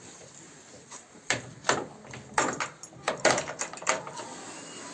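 A horse bridle's metal bit and buckles being washed in a plastic bucket, clinking and knocking against the bucket in several quick rattles between about one and a half and four seconds in.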